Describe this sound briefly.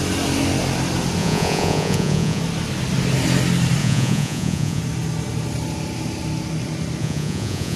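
Passing road traffic whose hum rises and falls as vehicles go by.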